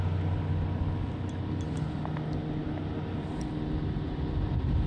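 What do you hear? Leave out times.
An engine running steadily with a low, even hum.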